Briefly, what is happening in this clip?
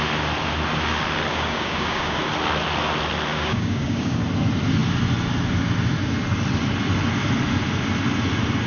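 Landing Craft Air Cushion (LCAC) hovercraft running, its gas turbines and ducted propellers making a loud steady drone.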